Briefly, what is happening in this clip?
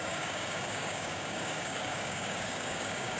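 WD102Pro crawler combine harvester running steadily while cutting and threshing standing rice: an even engine and machinery drone with a steady high whine above it.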